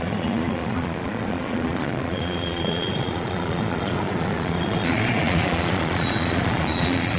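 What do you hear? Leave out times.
Urban road traffic.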